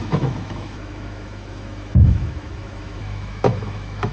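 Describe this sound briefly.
Plastic food-storage containers and clear plastic bins being set down and knocked against refrigerator shelves: a string of separate sharp clunks.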